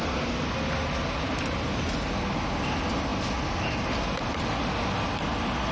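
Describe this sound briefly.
Cabin noise of the Phoenix Sky Harbor SkyTrain, a rubber-tyred automated people mover, running along its elevated guideway: a steady rumble and hiss.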